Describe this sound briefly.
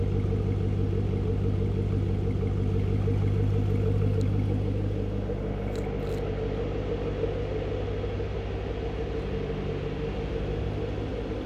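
2014 Chevrolet Camaro ZL1's supercharged 6.2-litre V8 idling steadily, heard at its dual exhaust tips.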